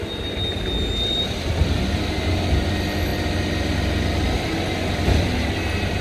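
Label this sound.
garbage truck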